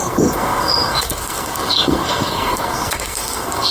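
Two sharp clicks of a golf club striking golf balls on artificial turf, about two seconds apart, over a few faint bird chirps.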